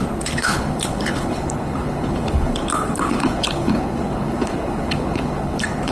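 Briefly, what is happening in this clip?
Close-up crunching and chewing of a flavoured almond.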